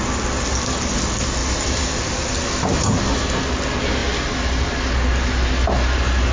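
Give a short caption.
Butter melting in a saucepan on an electric hob, with a faint, steady sizzle and small crackles.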